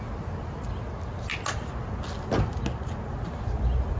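Plastic ketchup squeeze bottle being handled: two sharp clicks in quick succession about one and a half seconds in, then a duller knock about a second later as it is put down.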